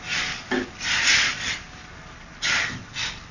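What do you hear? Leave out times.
A wooden spatula stirring and scraping through vegetables and broth in a stainless steel pan, in a run of short swishes.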